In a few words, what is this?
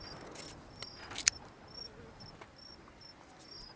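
insect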